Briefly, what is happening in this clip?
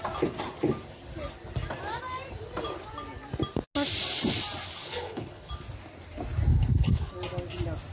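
Goats bleating, with a small bell clinking over and over, among people's voices.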